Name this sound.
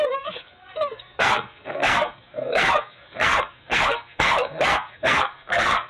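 dog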